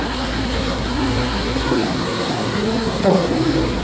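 Steady low mechanical hum with a faint background hiss, unchanging through the pause, and a short faint vocal sound a little past three seconds in.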